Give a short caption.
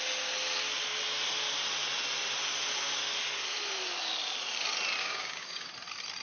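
Corded angle grinder with a wire wheel running against a chrome hydraulic cylinder rod, scrubbing rust and dirt out of old score marks down to bare metal. It runs steadily.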